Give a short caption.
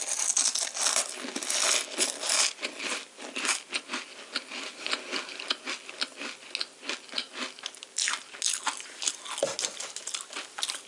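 Close-up crunching and chewing of flaky puff pastry: crisp layers crackle with each bite and chew.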